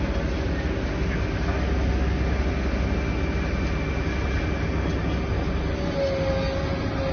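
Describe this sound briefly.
Steady low rumble of heavy machinery.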